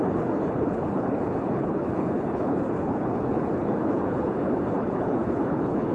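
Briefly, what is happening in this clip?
Steady rushing of fast floodwater through the rapids below a dam, an even unbroken rush of water.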